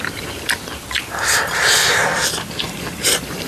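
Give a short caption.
A person eating with chopsticks: close-up chewing and biting of stir-fried black bolete mushroom slices and rice, with short sharp clicks of chopsticks against porcelain bowls throughout.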